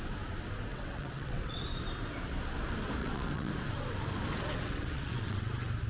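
City street traffic: the low, steady rumble of car and motorcycle engines, with a nearby engine hum growing stronger over the last couple of seconds.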